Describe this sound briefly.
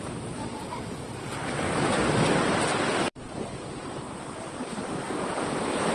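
Wind and surf.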